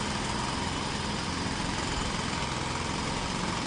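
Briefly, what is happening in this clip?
Handheld jackhammer hammering steadily.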